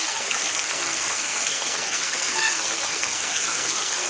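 Steady hiss with a few faint, short peeps from Muscovy ducklings and chicks.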